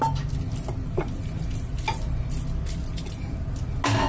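Wooden spatula scraping and tapping against a steel pan and a plate while serving noodles: a few light clicks, then two louder knocks about four seconds in, over a low steady hum.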